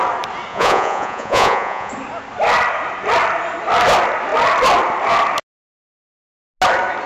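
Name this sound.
dog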